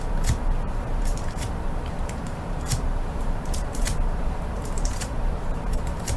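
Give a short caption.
Rigid plastic trading-card holders knocking and sliding against each other as a stack is handled, giving a dozen or so light, irregular clicks.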